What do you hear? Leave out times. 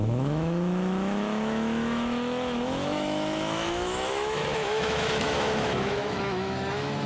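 Turbocharged 3.8-litre Ford Barra inline-six in an XW Falcon drag car running hard, its pitch climbing, dropping back and climbing again several times. A high whine rises alongside it.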